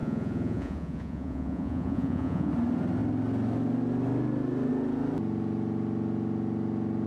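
Harley-Davidson Low Rider ST's Milwaukee-Eight 117 V-twin making a loud run on a chassis dyno through a Bassani 2-into-1 exhaust: engine speed climbs for about five seconds, then the engine runs at a steady pitch. This is a tuning pull to test a change to the ignition timing.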